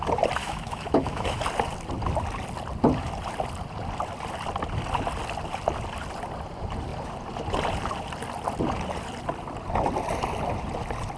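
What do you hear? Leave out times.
Paddles splashing and water lapping around a war canoe, in irregular splashes rather than a steady stroke rhythm, over a low rumble of wind on the microphone.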